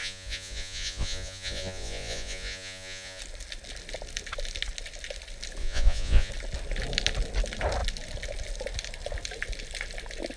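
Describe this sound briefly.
Underwater water noise with scattered clicks and crackles throughout.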